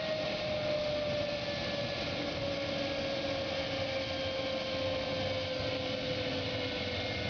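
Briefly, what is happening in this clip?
F-14 Tomcat's twin jet engines spooling down as they run out of fuel.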